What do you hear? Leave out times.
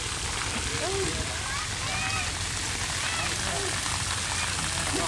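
Splash-pad water jets spraying with a steady hiss.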